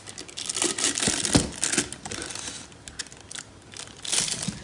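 Irregular crinkling and rustling with scattered small clicks and knocks, from crinkly material being handled.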